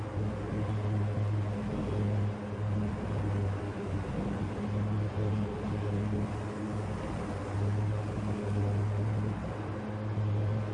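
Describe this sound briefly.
A Grasshopper zero-turn riding mower's engine running steadily at working speed with the blades engaged, cutting tall grass. A deep, even engine hum sits under the rush of the cutting deck, with only small rises and dips in level.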